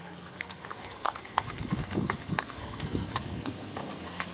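American pit bull terrier chewing a raw turkey drumstick: irregular wet crunches and clicks of teeth on meat and bone.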